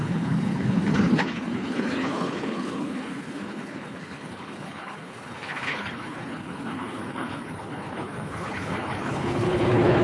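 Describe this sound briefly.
Bolliger & Mabillard hyper coaster train running along its steel track with a steady rumble.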